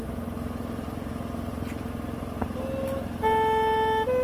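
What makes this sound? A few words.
miniature train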